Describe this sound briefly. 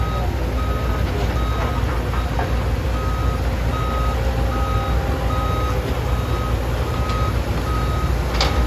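A heavy-machinery backup alarm sounding a steady run of short, evenly spaced beeps on one tone, over the steady low rumble of diesel excavators and dump trucks working.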